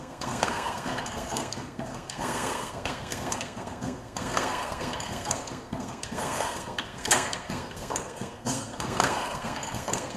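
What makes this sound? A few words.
machine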